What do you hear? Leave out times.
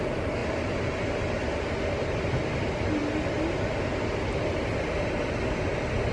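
Steady road and engine noise inside a moving car's cabin, a low, even rumble at a constant level.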